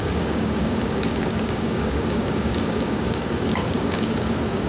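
Pizza chaffles sizzling steadily in the wells of an open electric mini waffle maker, nearly done cooking, with a few faint ticks.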